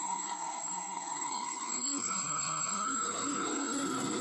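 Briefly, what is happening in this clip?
Radio-controlled model airplane's motor and propeller whining as it taxis on the ground.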